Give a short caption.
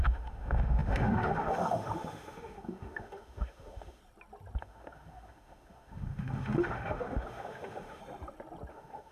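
Scuba regulator breathing heard underwater.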